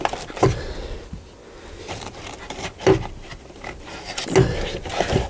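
Knocks and clicks of hand tools and metal parts being worked at a trailer-hitch bracket under a car's cargo floor, with three louder sharp knocks spaced about a second and a half apart.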